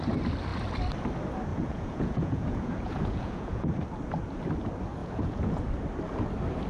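Kayak paddling on the sea: wind on the microphone over moving sea water, with a few sharp splashes or knocks from the paddles at irregular spacing.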